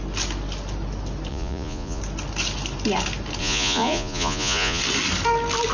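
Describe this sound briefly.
Thin plastic wrapping crinkling and tearing as it is pulled open by hand, in several short bursts.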